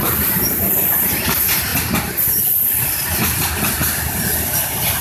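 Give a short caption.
Freight train cars (tank cars, covered hoppers and intermodal well cars) rolling steadily past, their wheels clacking over the rail joints in a continuous loud rumble.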